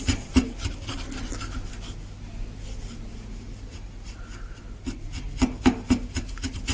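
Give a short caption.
Chisel pushed flat across a beech insert, paring hardened glue and a proud bump off the surface.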